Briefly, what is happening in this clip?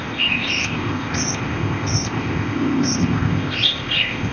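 Budgerigars in a nest box.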